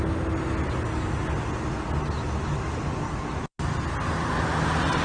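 Coach buses' diesel engines running at low speed, a steady low rumble with a faint engine hum. The sound cuts out for an instant about three and a half seconds in.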